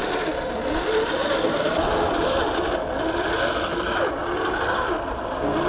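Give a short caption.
RC4WD Trail Finder 2 scale crawler's electric motor and geartrain whining, the pitch rising and falling with the throttle as it crawls over rock, with a few low thumps.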